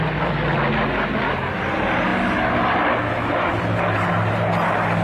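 Grumman F7F Tigercat's twin Pratt & Whitney R-2800 radial engines running at display power, a steady propeller drone whose low engine note shifts in pitch as the plane flies past.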